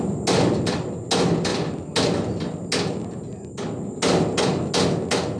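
A hammer striking the steel frame of a pig pen, about ten blows at an uneven pace of roughly one every half to one second, each ringing briefly.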